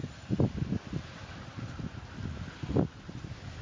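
Wind buffeting the microphone: a steady low rumble that swells in gusts, with two brief stronger surges, one about half a second in and one about three seconds in.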